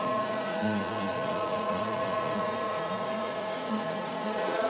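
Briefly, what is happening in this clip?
3040 CNC router milling a gear out of half-inch Baltic birch plywood.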